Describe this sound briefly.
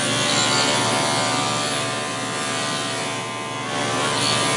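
Cordless dog-grooming clipper running steadily as its blade shaves through a pelt-matted coat. The motor's hum swells and dips slightly as the blade is worked through the mats.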